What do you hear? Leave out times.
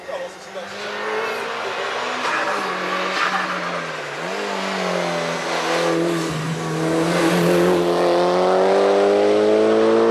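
Mitsubishi Lancer Evo 8's turbocharged four-cylinder engine under hard acceleration, revs climbing and dropping sharply at each gear change, several times over.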